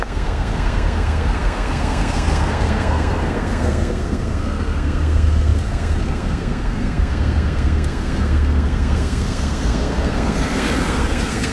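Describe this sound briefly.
City street traffic on wet pavement.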